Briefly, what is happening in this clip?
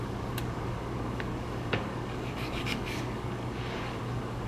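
Light scraping and scattered small clicks over a steady low hum.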